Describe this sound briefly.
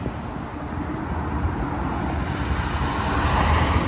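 Melbourne E-class low-floor tram passing close by on a curve, its wheels rumbling on the rails.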